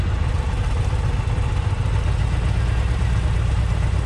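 Two V-twin motorcycle engines, a 2020 Indian Challenger's and a 2017 Harley-Davidson Street Glide's, idling side by side with a steady low rumble.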